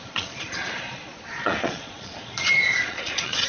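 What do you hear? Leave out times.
Light knocks and clicks of a plastic mixing bowl and kitchen utensils being handled on a wooden chopping board.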